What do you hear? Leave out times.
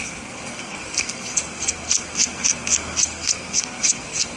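Irregular run of small, sharp metal clicks and ticks as a number zero Phillips precision screwdriver works the frame screws out of a Shimano Curado BFS XG baitcasting reel, the tool tapping and turning against the small screws and the reel frame.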